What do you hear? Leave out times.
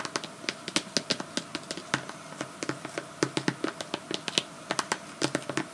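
Long acrylic fingernails tapping and scratching on a glossy vinyl cosmetic bag and its handle: a quick, irregular run of light clicks and scratches.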